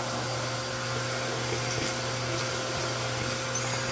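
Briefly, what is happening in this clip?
Bissell Helix vacuum cleaner running steadily through its hose and crevice tool on carpet, its motor giving a constant hum.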